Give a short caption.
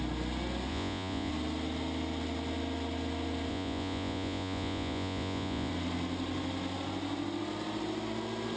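Motorcycle engine of a propeller drive system running and turning the propeller. It runs steadily.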